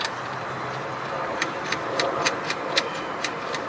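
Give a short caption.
Scattered light metallic clicks and clinks of hand work with tools at a CV axle's inner joint by the transmission, over a steady low hiss.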